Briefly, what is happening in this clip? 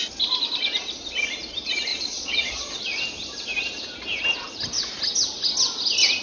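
Many small birds chirping and calling together in a busy, continuous chorus, with a few sharp clicks.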